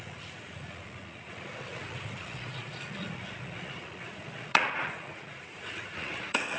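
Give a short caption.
Large curved cleaver chopping through grey emperor fish on a chopping block.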